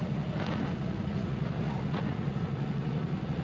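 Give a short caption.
Diesel railcar's engine running steadily under power, a strong low hum, with scattered sharp clicks from the running gear.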